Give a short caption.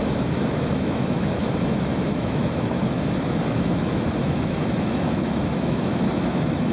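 Small waterfall with water cascading and splashing over large boulders: a steady, unbroken rushing.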